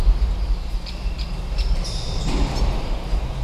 Maribor, Biotech school - morning sports
Maribor Biotech school, students practising in the morning, school yard ambience.
(SD702, DPA4060)